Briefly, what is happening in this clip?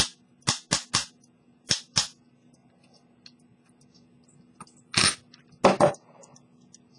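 Handling sounds of work on a pocket watch at the bench.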